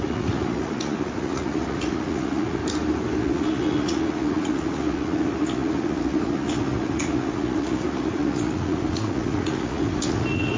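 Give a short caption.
Eating by hand: fingers squishing and mixing rice and fish curry on a steel plate, with many small sharp clicks and mouth sounds, over a steady low background hum.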